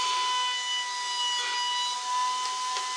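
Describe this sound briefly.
Table-mounted router running at full speed, a steady high whine, while its bearing-guided roundover bit cuts along the edge of a wooden strip, with the hiss of the cut.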